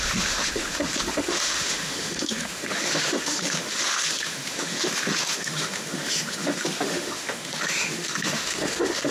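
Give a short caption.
Water splashing and sloshing at a boat's side as a gaffed amberjack is worked in and hauled aboard, with scattered knocks and clicks from the handling.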